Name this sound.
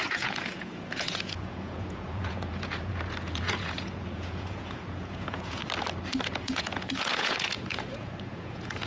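plastic bag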